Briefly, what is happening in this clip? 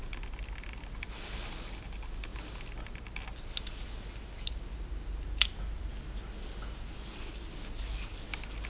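Hand-turned flash hole uniforming tool cutting and scraping inside a brass rifle case: scattered light clicks and scrapes over a low rumble.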